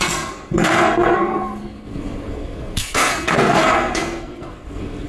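A few sharp clicks and knocks, the louder ones each followed by a ringing metallic clatter that fades over about a second: a toy Spider-Man web-shooter glove firing and its darts knocking drink cans over.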